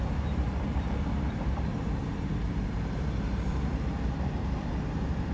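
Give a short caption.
Heavy diesel earthmoving machinery working.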